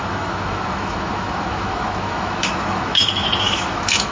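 Pepper grinder being picked up and handled: a few sharp clicks, and one louder metallic clink with a short ring about three seconds in. Near the end come the first clicks of grinding.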